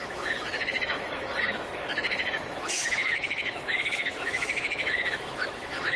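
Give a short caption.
Silence.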